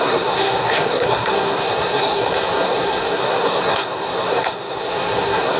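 Hand work on a laptop's keyboard area while a screw is taken out: a few faint ticks, then two sharp clicks about four and four and a half seconds in, over a steady background hum.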